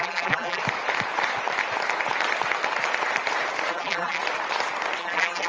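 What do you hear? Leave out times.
Studio audience applauding: sustained, dense clapping at a steady level.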